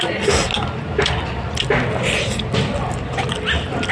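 Close-up eating sounds: about half a dozen sharp clicks and smacks in the first two seconds, then a quieter stretch.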